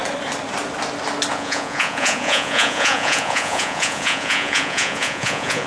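Hands clapping in a steady rhythm, about four claps a second, echoing in a sports hall.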